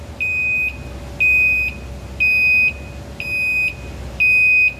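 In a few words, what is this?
reversing alarm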